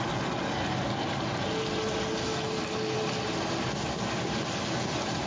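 Pieces of raw seasoned chicken frying in hot oil in a nonstick pan: a steady sizzle.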